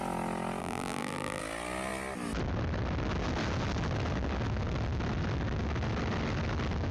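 A motorcycle engine revving as the bike pulls away, its pitch rising and falling through the gears. About two seconds in, it cuts abruptly to a steady, loud rush of wind and engine rumble recorded on board a green Kawasaki Ninja sportbike at speed.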